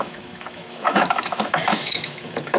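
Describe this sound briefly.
Steel wrenches clicking and scraping on a brass gas fitting as it is tightened against a backing wrench to make a gas seal.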